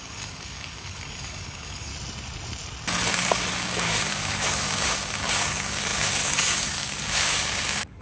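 A loud, dense hiss with a faint low steady hum under it starts suddenly about three seconds in and cuts off suddenly near the end, over a fainter hiss before it.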